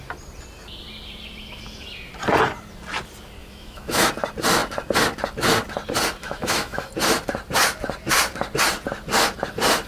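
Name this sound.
bellows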